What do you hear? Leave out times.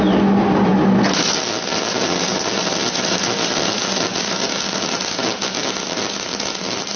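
MIG welding arc on steel plate.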